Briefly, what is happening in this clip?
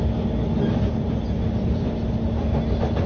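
SMRT Kawasaki C151 MRT train running at a steady pace: a continuous low rumble from the wheels on the track.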